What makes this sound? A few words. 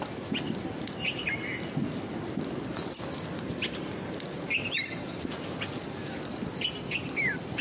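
bird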